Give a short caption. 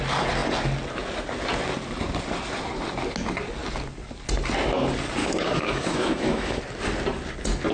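Nylon backpack being handled as its compression straps are undone: fabric and webbing rustling and sliding, with a few sharp clicks.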